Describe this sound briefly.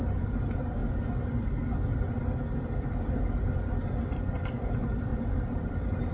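Steady low background rumble with a faint hum running under it.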